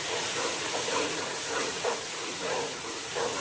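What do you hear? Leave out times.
Sliced onions with ginger and garlic paste sizzling in hot oil in a steel pot.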